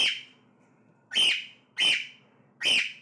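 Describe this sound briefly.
Cockatiel calling.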